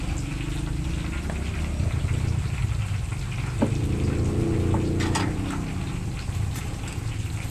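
Steady low rumble of a wood fire under a pot of boiling water, with a couple of sharp knocks around the middle as cookware at the stove is handled.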